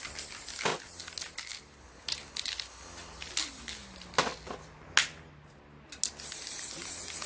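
Aerosol spray paint cans being worked: short bursts of spray hiss and sharp knocks and clicks as the cans are handled. The loudest knock comes about four and a half seconds in.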